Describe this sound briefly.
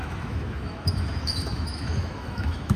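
Basketballs bouncing on a hardwood gym floor: irregular dull thumps as several players dribble, with short high sneaker squeaks among them.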